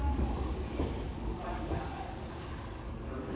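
Station platform ambience: a steady low rumble from electric trains standing at the platforms.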